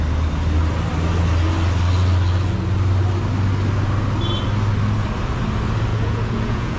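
Road traffic, with a large vehicle's engine running close by as a loud low drone that swells around two seconds in and eases after about six. A brief high beep sounds about four seconds in.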